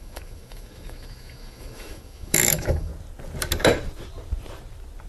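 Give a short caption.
Clicks and clatter of battery terminal clamps and cables being handled and pushed down onto the battery posts.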